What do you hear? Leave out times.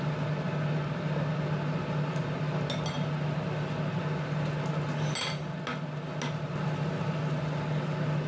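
Pepper, onion and tomato sauce simmering in a frying pan over a steady low hum.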